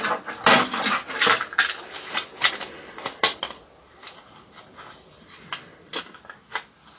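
LRS R8500 restaurant pager's plastic case and circuit board being handled and fitted together: a series of clicks and knocks, the loudest about a second in, thinning to a few faint ticks after about four seconds.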